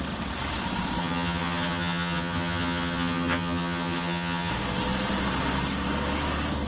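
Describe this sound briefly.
Car engine running and tyre noise while driving slowly along a city street, steady throughout.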